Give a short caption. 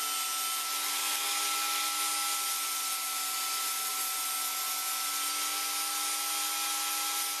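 Table saw starting up.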